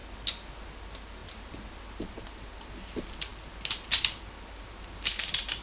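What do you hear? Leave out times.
Plastic pyraminx puzzle being turned fast in a speedsolve: bursts of rapid clicking and clacking from the twisting layers.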